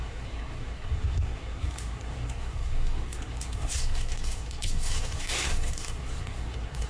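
A foil baseball card pack being torn open and crinkled by hand, with the cards rustling as they slide out. It comes as a string of short crackles, the loudest about three quarters of the way through.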